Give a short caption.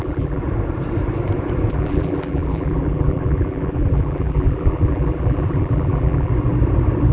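Car driving along a city road, heard from inside the cabin: a steady low rumble of engine and tyre noise that rises and eases a little with speed.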